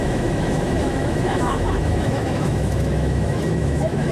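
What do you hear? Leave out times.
Interior noise of a moving coach: steady diesel engine drone and road noise heard from inside the passenger cabin.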